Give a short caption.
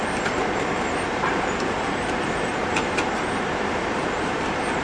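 Heat shrink tunnel packing machine running, its blower and conveyor making a steady whooshing hum.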